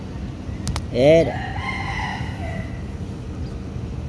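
A rooster crows once about a second in; the crow rises, holds and trails off over under two seconds. A short click comes just before it, and a steady low rumble runs underneath.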